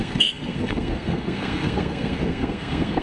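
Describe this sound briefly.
Motorcycle riding through city traffic: a steady rumble of engine, road and wind noise.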